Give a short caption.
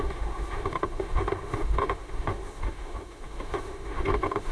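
Bicycle riding over a dirt pump track heard through a mounted action camera: wind rumbling on the microphone, with frequent knocks and rattles as the bike goes over the bumps, and a steady hum underneath.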